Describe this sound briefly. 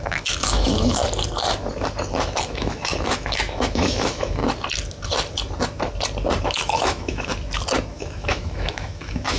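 Close-miked chewing and biting of mutton biryani and chicken: a dense run of wet mouth clicks and smacks.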